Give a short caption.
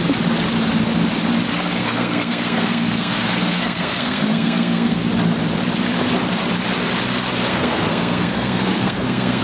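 A boat's motor running at a steady speed, its low hum shifting slightly in pitch now and then, under a constant rush of water and wind.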